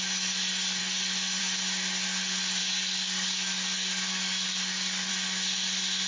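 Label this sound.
CNC router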